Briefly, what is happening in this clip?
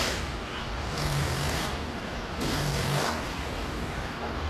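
Car assembly line machinery.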